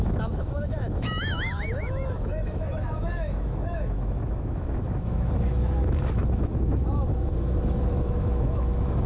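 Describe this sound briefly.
Outrigger boat's engine running steadily under wind buffeting the microphone, with passengers' voices and laughter over it.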